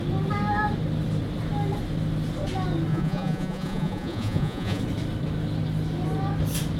Buchberger Str., Berlin, Deutschland - S5 Recording, Station Lichtenberg
This recording was done inside the S5, with a zoom microphone. The recording is part of project where i try to capture the soundscapes of public transport ( in this case a train)